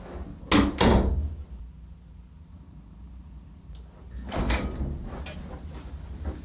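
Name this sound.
door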